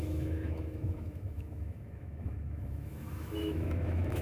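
Tata Nexon heard from inside the cabin while driving up a steep mountain road: a steady low engine and road rumble.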